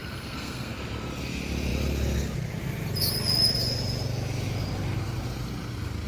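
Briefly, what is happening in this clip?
Road traffic.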